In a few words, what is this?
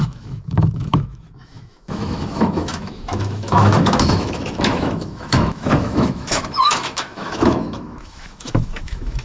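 car chime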